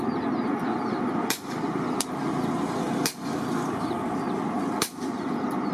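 Coal forge fire blown hard by a fan blower: a steady rush of air and fire. Four sharp cracks come about every two seconds, with fainter ticks between them.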